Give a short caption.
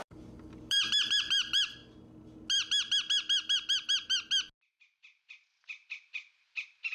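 A squirrel chattering.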